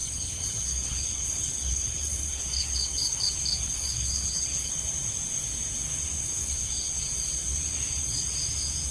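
Crickets chirping: a steady high trill, with a short run of quick chirps about two and a half seconds in, over a low rumble.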